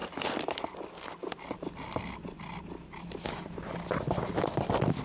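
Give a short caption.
A cat's paw scratching and rustling on cardboard.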